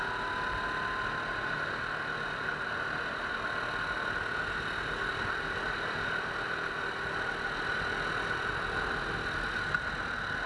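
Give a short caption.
Go-kart engine running at speed, heard from a camera mounted on the kart, its pitch slowly rising and falling as the driver accelerates and lifts through the corners.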